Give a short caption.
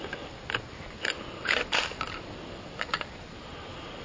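Footsteps crunching through dry fallen leaves and twigs in the forest undergrowth: scattered sharp snaps and crackles.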